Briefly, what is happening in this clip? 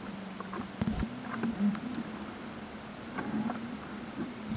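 Steady low hum inside a vehicle.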